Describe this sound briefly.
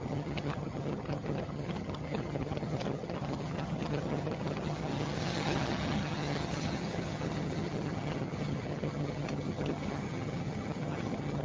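Wind buffeting the microphone over the steady rumble of road and traffic noise, recorded from a moving vehicle.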